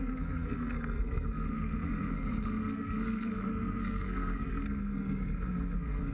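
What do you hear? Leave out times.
2017 Ski-Doo snowmobile's 850 E-TEC two-stroke twin running.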